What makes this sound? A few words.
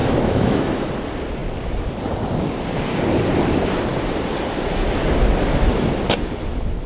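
wind and surf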